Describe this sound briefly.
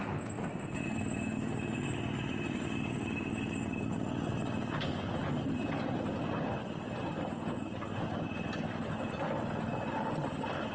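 SANY hydraulic excavator's engine running under load as it digs rock.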